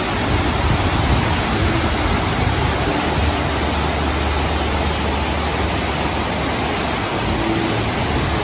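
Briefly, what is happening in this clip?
Artificial waterfall cascading down a tiered rock wall into a pool: a steady rush of falling water.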